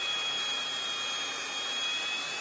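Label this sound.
belt sander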